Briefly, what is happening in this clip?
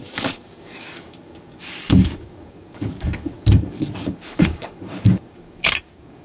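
Scraping and clicking as a thin blade pries apart the plastic case of a DECK Hassium mechanical keyboard.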